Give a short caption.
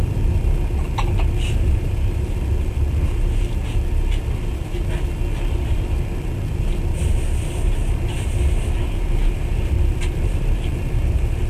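Train running along the track, heard from inside the carriage: a steady low rumble of wheels on rails, with a faint steady hum and scattered light clicks and rattles.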